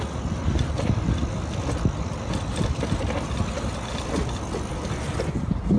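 A bicycle rolling along a paved promenade: steady tyre and wind noise picked up by a camera on the moving bike. A louder low rumble swells about five and a half seconds in.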